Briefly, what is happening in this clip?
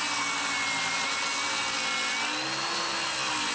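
A few knocks and clicks.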